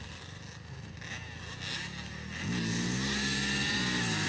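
Off-road ATV and three-wheeler engines drag racing across sand. The engines are faint at first. About two and a half seconds in, a much louder engine note comes in, its pitch rising and dipping as it revs.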